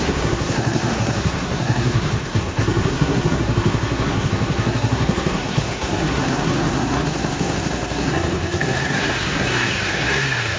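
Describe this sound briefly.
Yamaha Majesty 400 scooter's single-cylinder four-stroke engine running on the stand, mostly at a steady idle.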